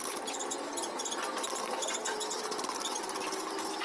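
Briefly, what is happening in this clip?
Crickets chirping steadily, a dense high-pitched pulsing, with a few soft crinkles of paper strips being handled and pressed onto a paper mâché ball.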